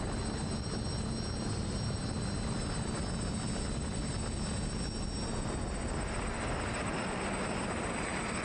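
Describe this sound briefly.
TBS Discovery quadcopter's electric motors and propellers running in flight, heard from its onboard GoPro: a steady motor whine over a thick rushing noise.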